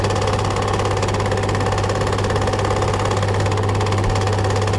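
Cine film projector running: a rapid, even clatter of the film mechanism over a steady low hum.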